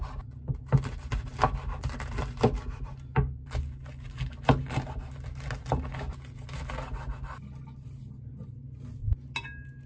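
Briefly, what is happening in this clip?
Crisp crunching and rustling of napa cabbage leaves as a layered stack of cabbage, perilla leaves and beef is handled.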